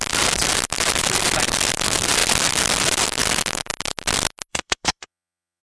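Loud crackling static-like hiss on the recording that breaks up into short choppy bursts about four seconds in, then cuts to dead silence.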